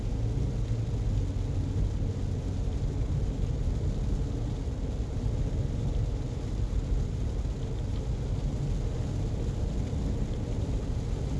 Soundscapes > Indoors
RAINInt-Samsung Galaxy Smartphone, CU Rainy Night In Car Nicholas Judy TDC
A rainy night in a car.